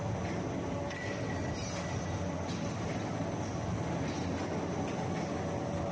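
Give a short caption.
Wire drawing line running: steel wire feeding over the grooved rollers of a mechanical rust descaler. A steady metallic running noise with a few steady whining tones and occasional clicks.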